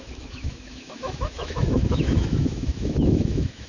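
Chickens clucking in short, repeated calls. About three seconds in comes a louder dull thud, fitting a metal digging bar being driven into the soil of a post hole.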